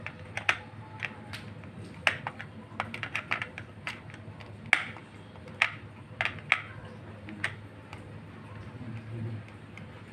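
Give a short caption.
Irregular small metallic clicks and taps of needle-nose pliers and fingers working at the centre of a gilt quartz clock's dial, fitting the washer and nut on the hand shaft.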